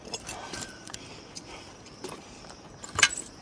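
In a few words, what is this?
metal clinking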